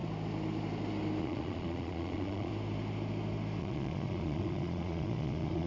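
Kubota MU4501 4WD tractor's four-cylinder diesel engine running steadily under load, held at about 2200 rpm, as it drives a rotavator through a flooded paddy field to puddle it.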